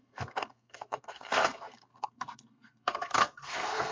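Cardboard Valor football trading-card box being opened by hand: a run of small taps and rustles as the lid and the inner card flap are handled, then a longer, louder rustle about three seconds in.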